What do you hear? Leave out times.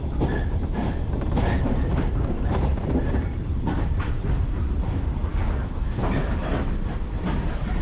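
Inside the car of a Shinano Railway electric local train running along the line: a steady low rumble of wheels and running gear, with a continual irregular clickety-clack of the wheels over the rails.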